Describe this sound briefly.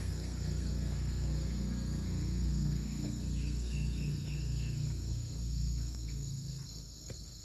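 Steady insect chorus, a continuous high buzz, with a few bird calls scattered through.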